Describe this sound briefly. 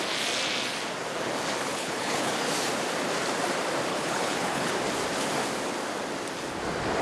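Ocean waves and surf rushing steadily.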